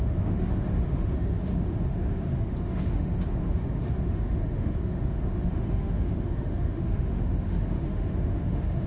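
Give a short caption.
Cabin noise of an Airbus A330-300 rolling on the ground: a steady low rumble of engines and wheels that eases slightly over time.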